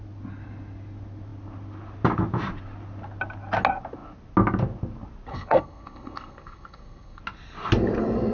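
Several sharp metal knocks and clanks at a small wood-burning potbelly stove as kindling is loaded through its firebox door. About eight seconds in, a steady hiss lasting about two seconds as a gas lighter flame is held to diesel-soaked kindling to light the stove.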